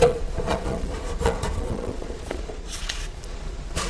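Soft taps and rustling of hands handling a plastic mini greenhouse and its tray, a handful of light knocks with the firmest near the start.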